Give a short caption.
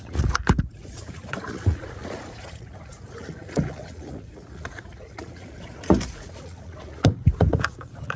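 Paddling a plastic sit-on-top kayak: water noise from the paddle strokes, broken by irregular sharp knocks and thumps of paddle and gear against the hull, along with handling rub as the phone presses against clothing.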